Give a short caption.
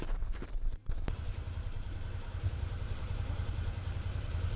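Side-by-side utility vehicle's engine idling close by: a steady low rumble.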